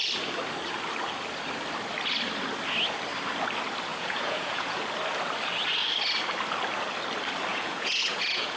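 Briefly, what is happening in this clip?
Steady rush of a flowing stream.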